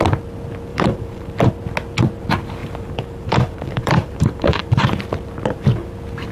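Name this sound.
slime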